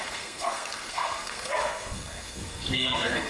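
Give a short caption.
Indistinct talking, quieter than the speeches around it.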